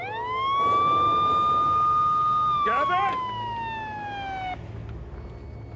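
Siren winding up to a steady high wail, holding it for about two seconds, then sliding slowly down in pitch and cutting off near the five-second mark. A brief wavering voice is heard over it about three seconds in.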